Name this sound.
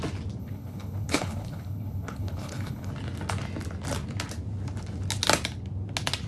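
plastic wrap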